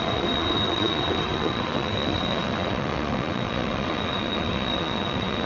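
Heavy freight train with several diesel locomotives descending a steep mountain grade, running with a steady roar from the locomotives in dynamic braking and the rolling cars. A thin, steady, high-pitched wheel squeal from the cars on the tight curve is heard over it.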